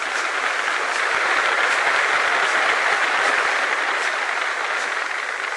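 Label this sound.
crowd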